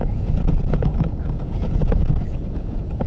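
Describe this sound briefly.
Wind buffeting and sleeve fabric rubbing on a body-worn action camera's microphone while an angler works a fishing rod on an open boat: a loud, low, gusting noise with many small scrapes and knocks.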